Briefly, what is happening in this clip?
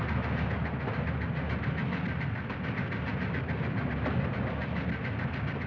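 Steam locomotive and its train running at speed: a dense, steady clatter.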